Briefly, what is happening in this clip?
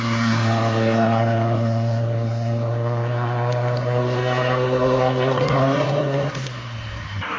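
BMW 2002 tii's four-cylinder engine with Kugelfischer mechanical fuel injection, running under load with its pitch climbing slowly as it pulls.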